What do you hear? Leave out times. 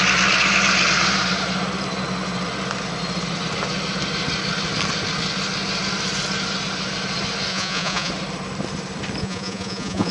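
An engine running steadily with a low hum.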